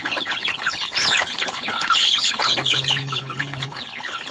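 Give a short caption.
Flock of native chickens clucking at a feeding trough, many short, high calls overlapping one another.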